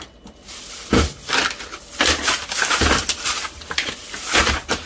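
Plastic rustling and crinkling as shopping items are handled, in about five short bursts.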